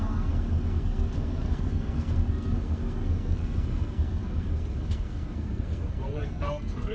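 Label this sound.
vehicle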